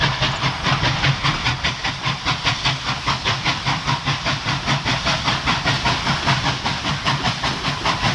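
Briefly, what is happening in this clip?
Victorian Railways K class 2-8-0 steam locomotive working hard as it approaches, its exhaust beating in a quick, steady rhythm over a hiss of steam.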